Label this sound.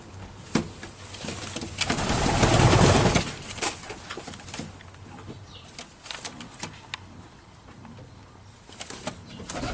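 pigeon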